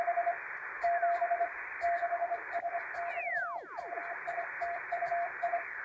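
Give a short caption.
Hand-sent Morse code: a single tone near 700 Hz keyed in dots and dashes, heard as if through a shortwave receiver, with hiss, slow fading and a few falling whistles sweeping past.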